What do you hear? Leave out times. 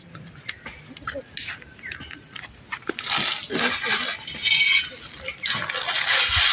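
A metal roti griddle (tawa) being scrubbed with a cloth on the ground.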